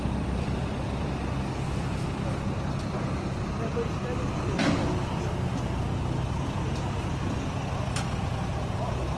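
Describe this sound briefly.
Heavy lorry engines running with a steady low hum in slow street traffic.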